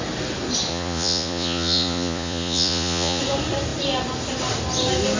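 Birds chirping: short, high chirps that fall in pitch, coming about once a second, over faint voice-like mumbling.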